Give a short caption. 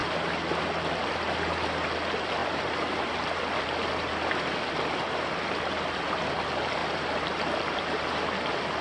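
Small shallow creek rushing over rocks: a steady, even sound of running water.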